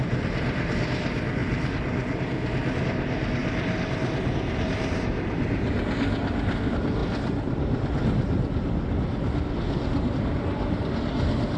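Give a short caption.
A diesel-hauled passenger train running along the line, heard from on board: a steady rumble and rattle of the coach wheels on the rails.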